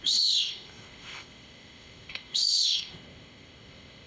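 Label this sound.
caracal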